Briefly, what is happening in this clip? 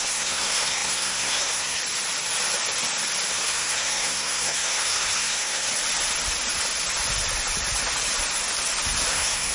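Water pouring down a tall three-tiered waterfall, about 72 m high: a steady, even rush with no break.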